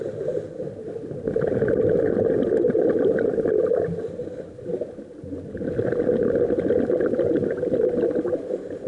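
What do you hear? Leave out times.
A scuba diver breathing through a regulator underwater.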